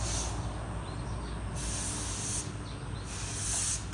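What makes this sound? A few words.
metal parts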